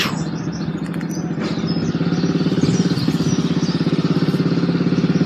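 Motorcycle engine idling with a fast, even pulse, growing somewhat louder about two and a half seconds in.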